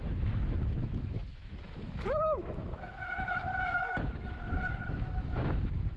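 Mountain bike running down a loose, dusty dirt trail: a steady rumble of tyres and wind on the helmet-mounted microphone. About two seconds in, a short squeal swoops up and down, then a steady high squealing tone holds for a couple of seconds and returns briefly near the end.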